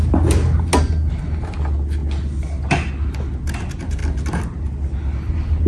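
Scattered light clicks and taps from handling the steel hoop and a marker pen while the bolt holes are marked through the hoop's mounting foot onto the body capping, over a low steady hum.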